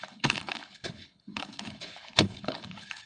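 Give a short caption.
A soaked block of red dirt being crumbled and squeezed by hand into a basin of muddy water: crumbling, crackling and splattering.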